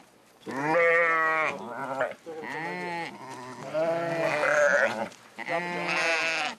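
Sheep and goats bleating, about six separate calls at different pitches, some with a wavering pitch.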